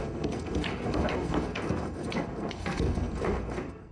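Heavy steel chain and padlock rattling and clanking as the chain is yanked by hand against the locked cabinet doors, testing that it holds. Irregular clanks throughout, the loudest about three seconds in.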